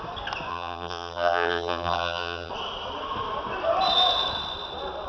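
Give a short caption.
Basketball game sounds in a large gym: a ball bouncing on the hardwood court under a steady mix of players' and spectators' voices, with a few sharper thumps.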